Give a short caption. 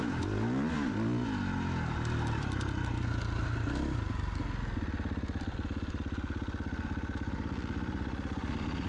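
KTM 350 XC-F's single-cylinder four-stroke dirt bike engine being ridden, revving up and down with the throttle.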